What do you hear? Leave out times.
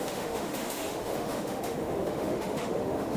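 Subway train pulling out and running along an elevated steel track: a steady rumble of wheels on rails, with clicking over the rail joints.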